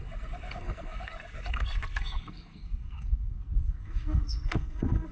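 A fly buzzing close by with a steady, slightly wavering hum that fades out about a second in. Then come faint scattered chirps and clicks, with a few sharper clicks near the end.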